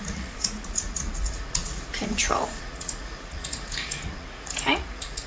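Computer keyboard being typed on: irregular key clicks.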